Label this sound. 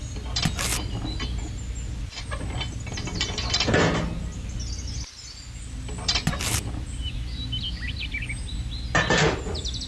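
tractor engine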